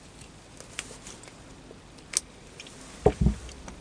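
Small pliers clicking on a potentiometer's copper rivet stubs as they are bent back and forth and snapped off: two sharp clicks about a second and a half apart, then a dull knock and thud near the end.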